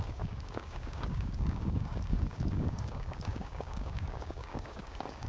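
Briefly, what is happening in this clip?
Horse's hooves clopping on a dirt trail, heard from the saddle, with wind rumbling on the microphone.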